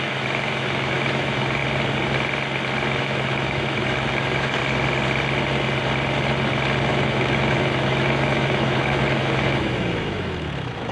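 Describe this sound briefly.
Bobcat 320 mini-excavator's diesel engine running steadily.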